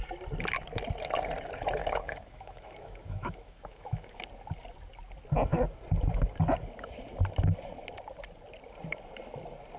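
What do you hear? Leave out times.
Water heard through a submerged camera: muffled sloshing and bubbling with irregular low thumps and knocks.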